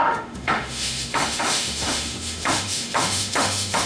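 A hand rubbing oil over a metal baking sheet, greasing it: repeated swishing wiping strokes about twice a second, the first stroke the loudest.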